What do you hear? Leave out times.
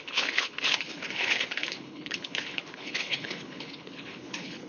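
A plastic bag crinkling and rustling continuously while crunchy food inside it is squeezed and crushed by hand.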